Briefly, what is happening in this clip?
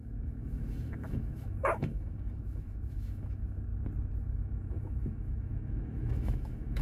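Steady low road and engine rumble inside a moving car's cabin, broken by about ten short, sharp sounds at irregular intervals.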